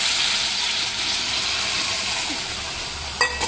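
Boiled green peas and their cooking water poured into hot, oil-separated masala in a steel kadai, setting off a loud sizzle that fades slowly. About three seconds in comes a short metallic clink of steel on steel.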